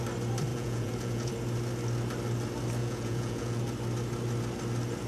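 Steady low electrical hum from a running appliance, with a thin stream of tap water running from the faucet into a stainless steel sink.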